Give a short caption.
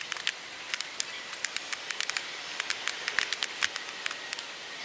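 Jiffy Pop popcorn popping inside its foil-covered pan over campfire coals: many quick, sharp pops coming thick and fast, over the scraping rustle of the pan being shaken.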